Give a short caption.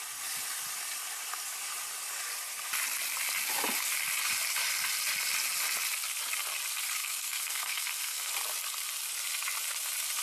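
Masala-coated fish fillets shallow-frying in hot oil in a frying pan, a steady sizzle.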